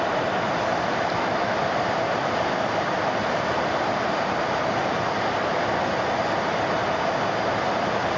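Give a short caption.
Steady drone of jet engines and rushing air inside a large aircraft's cabin, an even noise that does not change.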